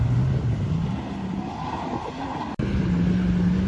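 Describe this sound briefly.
Pickup truck engines revving up and down as the trucks drive through deep mud, the pitch rising and falling again and again.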